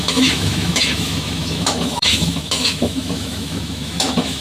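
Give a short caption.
Squid adobo sizzling in a pan while a metal spatula stirs it, the utensil scraping and clicking irregularly against the pan over a steady sizzle.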